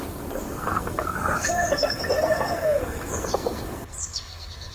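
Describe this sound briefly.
Birds calling outdoors.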